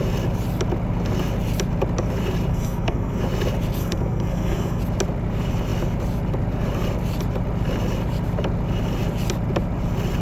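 Sewer inspection camera's push cable being pulled back through the pipe: a steady low hum with scattered light clicks and scrapes as the cable runs back.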